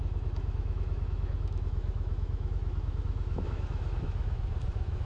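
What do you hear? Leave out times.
Yamaha V Star 1100's air-cooled V-twin engine running while the motorcycle is ridden.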